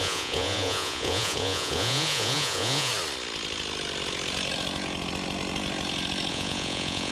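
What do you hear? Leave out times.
Chainsaw cutting into a tree trunk during felling.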